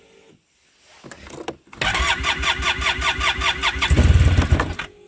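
Arctic Cat Norseman snowmobile's electric starter cranking its engine for about three seconds, a fast even pulsing that swells near the end, then stopping without the engine running. A cold no-start after sitting overnight, which the owner suspects is fuel draining from the cylinder through a slow vacuum leak.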